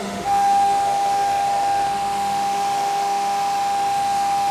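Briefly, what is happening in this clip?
CNC mill spindle at about 12,000 rpm driving a 3-inch Kennametal Stellram shell mill through aluminium at 100 inches per minute. The spindle rises in pitch to speed.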